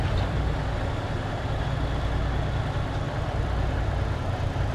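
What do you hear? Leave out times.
Heavy diesel engines running steadily with a deep low hum: a Cat log-loading shovel working and a Kenworth log truck idling. A few faint clicks come through over the engines.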